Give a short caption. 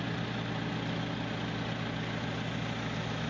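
An engine idling steadily.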